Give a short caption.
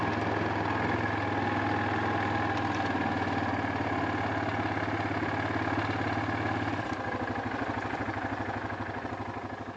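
Quad bike (ATV) engine running.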